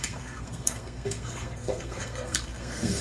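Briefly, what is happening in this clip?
Eating sounds from people eating by hand off stainless steel plates: scattered wet mouth clicks and smacks from chewing, with fingers mixing and scraping food against the metal.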